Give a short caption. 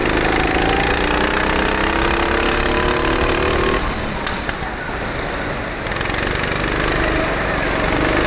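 Four-stroke rental go-kart engine heard from on board.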